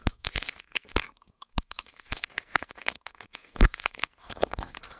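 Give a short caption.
Teeth nibbling and biting on a small plastic pick held at the lips, very close to the microphone: dense, irregular crunchy clicks and crackles with a few short pauses.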